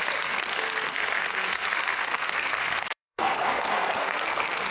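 Audience applauding steadily, with a brief total dropout about three seconds in.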